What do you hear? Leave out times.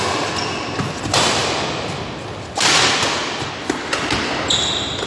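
Badminton rackets striking a shuttlecock in a rally.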